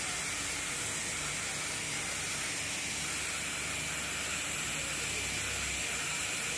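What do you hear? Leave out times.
TIG welding arc burning unbroken on a pipe-to-slip-on-flange joint: a steady hiss with a low, even hum beneath it.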